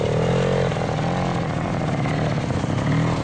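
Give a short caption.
Classic two-stroke trial motorcycle engines at low speed, revved and eased off again and again.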